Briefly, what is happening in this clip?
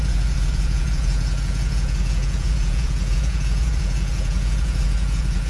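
1971 Chevrolet C10's cammed Vortec 350 small-block V8 (Summit 1103 cam, long-tube headers) idling steadily just after start-up. It carries a light tapping that the owner puts down to the exhaust rattling underneath, not a rod knock.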